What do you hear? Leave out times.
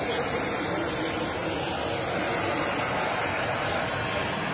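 Steady, loud rushing hiss of a parked business jet running, with no change in pitch.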